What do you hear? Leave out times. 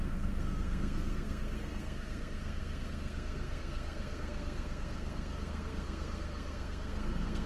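A steady low engine hum, like a motor vehicle idling.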